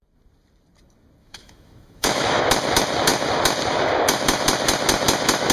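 Bushmaster XM-15 .223 AR-15 rifle firing semi-automatic, about fifteen sharp shots starting about two seconds in. A few spaced shots come first, then a fast string of four to five a second, each crack followed by a rolling echo.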